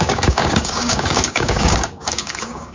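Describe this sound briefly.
Brown paper bag crinkling and rustling as it is handled and opened.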